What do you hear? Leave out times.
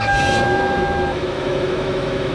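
Keys jangling and rattling.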